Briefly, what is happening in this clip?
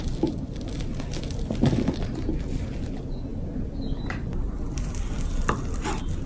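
Metal spoon breaking through the crisp top of a chocolate soufflé in a ceramic ramekin and scooping into the soft centre: faint crackles, soft squishes and a few light clicks over a low steady background rumble.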